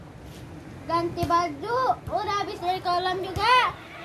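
Speech: a boy's high voice in short phrases, starting about a second in.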